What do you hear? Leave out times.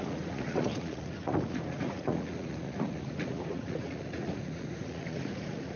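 Small lake waves lapping and splashing at the water's edge: a steady wash with a few sharper slaps now and then.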